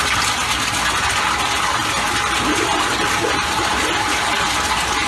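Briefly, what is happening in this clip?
Steady rush and splash of saltwater pouring from a PVC overflow drain pipe into an aquarium sump, churning into foam. The heavy flow comes from the higher-flow return pump setup after the plumbing upgrade.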